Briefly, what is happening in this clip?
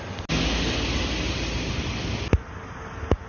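Street ambience.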